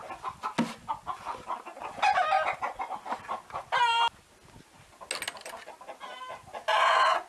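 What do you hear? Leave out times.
A flock of hens clucking, rapid and steady.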